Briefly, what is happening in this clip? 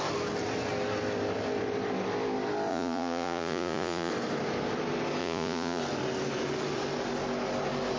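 Several dirt-track race car engines running hard around the oval, their overlapping pitches rising and falling as the cars go through the turns and down the straights.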